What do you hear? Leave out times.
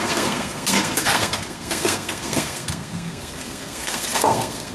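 Knocks, scrapes and rustling as a padded seat and a metal wire bed-spring frame are shifted about among brambles and rubble.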